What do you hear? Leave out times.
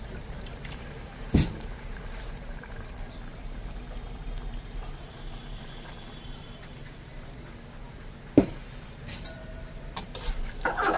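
Water moving in a pressure cooker full of rice and vegetables over a steady low background hum.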